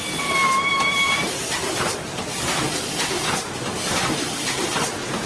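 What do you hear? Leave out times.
Fully automatic CNC screen-printing machine running: continuous pneumatic air hiss over the clatter of its feeders, rollers and air cylinders.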